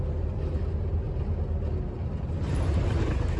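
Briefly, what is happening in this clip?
Scania OmniCity double-decker bus's diesel engine running steadily under way, heard from inside the passenger saloon.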